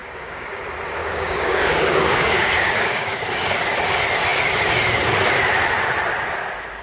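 Passenger train passing at speed close by: the sound builds from a distance, is loudest from about two seconds in, holds for several seconds as the coaches go by, then fades near the end.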